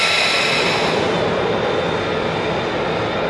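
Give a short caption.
F-35B Lightning II's Pratt & Whitney F135 jet engine running at ground idle and taxi power: a steady rush with high, steady whining tones. The sound changes abruptly several times.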